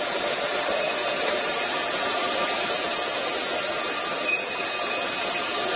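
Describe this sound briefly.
Band saw running steadily while it trims bark from a small plum-wood cup blank, heard as a faint even hiss with a light motor hum.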